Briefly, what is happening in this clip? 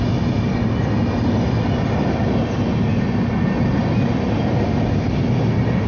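LHB passenger coaches of an express train passing at high speed.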